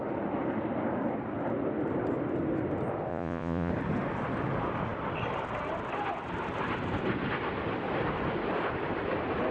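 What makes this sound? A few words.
jet aircraft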